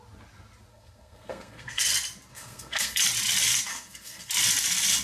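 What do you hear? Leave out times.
Steel chain of a hand chain hoist clinking and rattling as a heavy chuck assembly is swung onto a lathe bed.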